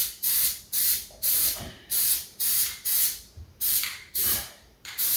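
Aerosol spray paint can sprayed in short repeated bursts, a sharp hiss about twice a second with brief pauses between.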